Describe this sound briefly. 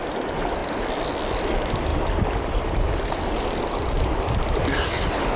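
Running river water close to the microphone, mixed with wind buffeting it and a jacket sleeve brushing against it; the noise builds slowly, with a few faint ticks.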